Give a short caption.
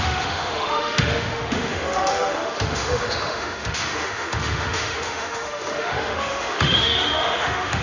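Indoor volleyball game in an echoing gymnasium: repeated sharp smacks of the ball being hit and bouncing on the hardwood floor, with short high squeaks and players' indistinct shouts and chatter.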